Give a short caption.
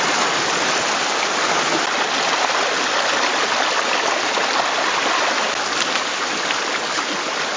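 A shallow rocky stream rushing and splashing over stones in a steady wash of water.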